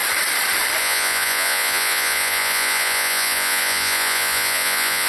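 Muddy floodwater rushing through a swollen creek and churning around a stranded car: a loud, steady rush.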